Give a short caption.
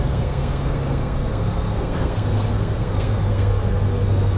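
Interior drone of a moving Mercedes-Benz Citaro city bus: its diesel engine running steadily under road and tyre rumble, with a low hum throughout.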